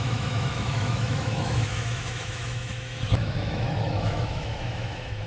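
Vacuum cleaner running steadily as it sucks a silver tinsel garland up through its hose, a low motor hum under the rush of air, with one sharp knock a little over three seconds in.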